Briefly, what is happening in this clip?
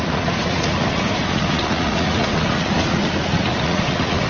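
Tomato stew sizzling and bubbling in a pan on the hob: a steady crackling hiss.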